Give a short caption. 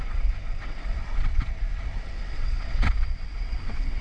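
Wind buffeting the microphone of a helmet-mounted GoPro on a moving bicycle: a steady, fluctuating low rumble, with a few sharp knocks from the bike over the road.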